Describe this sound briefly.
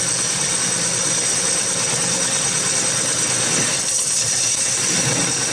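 Wood lathe spinning a river birch bowl blank while a bowl gouge cuts into it: a steady hiss of cutting over the motor's steady high whine.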